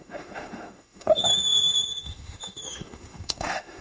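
A single high-pitched squeak held on one steady pitch for about a second and a half, dipping slightly as it ends, then a short click.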